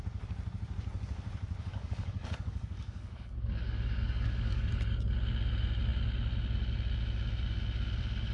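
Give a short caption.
Land Rover Discovery engine running.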